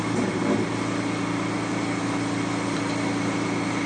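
Steady electric machine hum with several steady tones from a core drill running, its bit spinning just above the rock before it makes contact. A faint knock comes near the start as the wooden splash guard is set in place.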